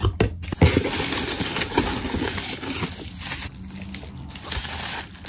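Bubble wrap and packaging crinkling and rustling as items are lifted out of a cardboard shipping box, with a few light knocks in the first second as cardboard tubes are moved.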